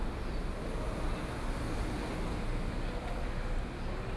Yilan Transfer Station, Yilan City - In convenience stores
In convenience stores
Sony PCM D50+ Soundman OKM II
Yilan County, Taiwan